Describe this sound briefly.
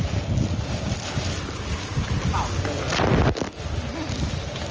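Rain falling, with wind on the phone microphone making a dull noise that rises and falls unevenly.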